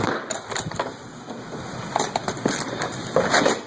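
Clicks and knocks of a glass-paned French door being unlatched and opened, the loudest near the start, then a few fainter scattered knocks as someone steps out onto a wooden deck.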